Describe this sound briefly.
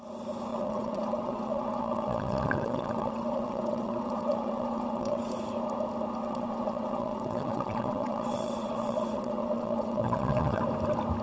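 Shallow-water underwater ambience.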